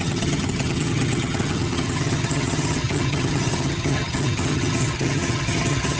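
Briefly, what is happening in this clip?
SSR 170TX pit bike's single-cylinder four-stroke engine, freshly rebuilt with a 62 mm Tbolt big bore kit and a PE28 carburettor, running steadily on its first start after the rebuild.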